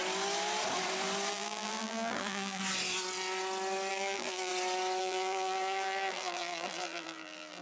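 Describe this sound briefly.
Open-cockpit sports prototype race car accelerating hard.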